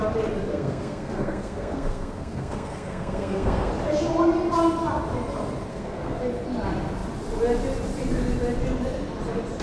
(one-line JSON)
{"title": "Discovery Museum, Newcastle upon Tyne, UK - Discovery Museum Closing Building Announcement", "date": "2016-09-07 15:55:00", "description": "Inside Discovery Museum just before closing to public. Children's ride sounds, lifts, museum staff and public, tannoy announcement for building closing to public. Recorded on Sony PCM-M10.", "latitude": "54.97", "longitude": "-1.63", "altitude": "52", "timezone": "Europe/London"}